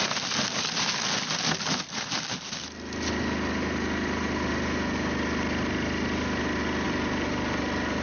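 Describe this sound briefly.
Plastic bag crinkling and rustling as it is handled and packed into a plastic sled, with sharp clicks and knocks.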